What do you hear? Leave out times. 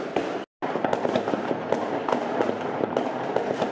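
New Year's Eve fireworks: a dense, continuous crackling and banging of firecrackers and rockets.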